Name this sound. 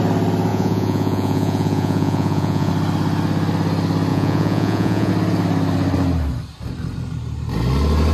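pickup truck engine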